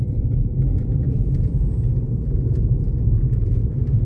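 Car engine and tyre noise heard from inside the cabin: a steady low rumble as the car climbs a mountain road.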